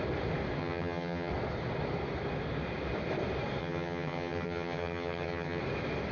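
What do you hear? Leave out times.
Steady running noise from inside a moving Washington Metro 7000-series railcar: the rumble and hiss of wheels on rail at speed.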